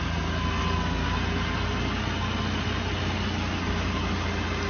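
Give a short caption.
Heavy diesel engine of earth-moving machinery running, its revs shifting several times.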